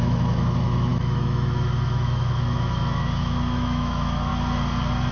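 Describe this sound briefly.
Engine of a Scag V-Ride II stand-on mower running steadily while mowing, its pitch stepping up and down several times.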